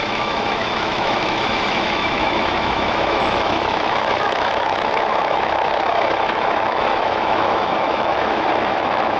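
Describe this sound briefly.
MD Helicopters MD900 Explorer, a twin-turbine NOTAR helicopter with no tail rotor, hovering overhead.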